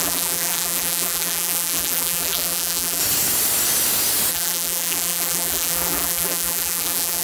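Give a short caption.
Hand-held spray gun on an air hose hissing steadily as it sprays upholstery glue.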